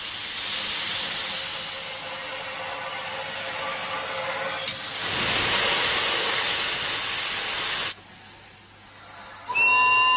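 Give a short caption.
Steam locomotive blowing steam from its open cylinder drain cocks, a loud hiss that swells and falls away.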